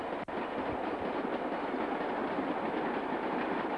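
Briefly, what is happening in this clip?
Freight train of boxcars rolling past: a steady, unbroken noise of wheels running on the rails.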